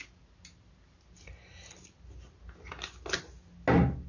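Handling of a plastic tablet oscilloscope: a few light clicks and rubbing, then a loud knock about four seconds in, followed closely by a smaller one.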